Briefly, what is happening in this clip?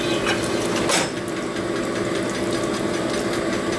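Horizontal honing machine running with a steady hum while a flathead cylinder is worked on its spindle to true a valve guide hole.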